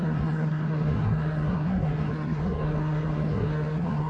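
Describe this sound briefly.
Tohatsu 9.8 hp outboard motor running at a steady speed with the boat under way: a constant engine hum over water and wind noise.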